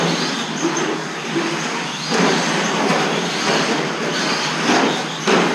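Electric 1/10-scale 2WD short-course RC trucks racing on a dirt track: a steady rush of running gear and tyres on dirt, with a thin high motor whine over it.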